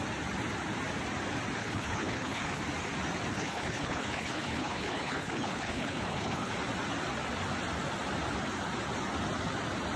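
Steady rush of a rainforest creek, water running and spilling over rock into a pool.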